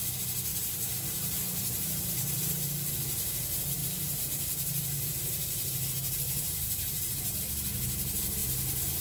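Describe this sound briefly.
Steady background hiss with a low hum underneath, broken by a few faint clicks.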